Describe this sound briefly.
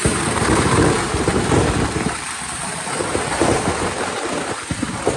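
Loud, dense rushing noise full of crackles and pops.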